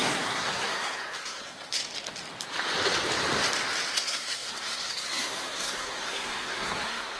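Small waves breaking on a pebble beach, the noise swelling and falling back in slow surges a few seconds apart, with scattered faint clicks.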